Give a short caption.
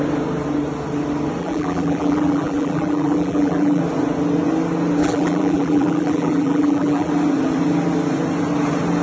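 Soap production machinery running: the motors of a soap plodder extruding a continuous bar and the bar-cutting line make a steady electric hum and drone.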